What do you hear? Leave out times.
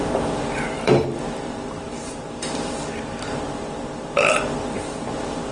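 A man burps after swigs from a can of hard iced tea lemonade.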